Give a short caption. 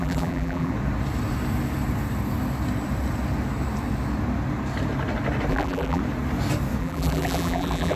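Steady low rumble of background noise, with a few faint clicks scattered through it.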